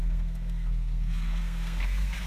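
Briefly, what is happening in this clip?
Jeep's engine running steadily at low speed on a dirt trail, a low drone with road and wind noise, heard from inside the cab.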